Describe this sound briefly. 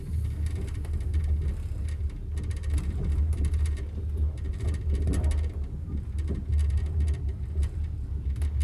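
Moving passenger train heard from inside its carriage: a steady low rumble of the car rolling on the rails, with faint scattered clicks over it.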